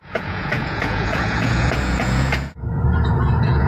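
Sharp clicks and knocks of ice chunks going into plastic cups, about three or four a second, which cut off suddenly. Near the end a low rumble of a passing vehicle builds up.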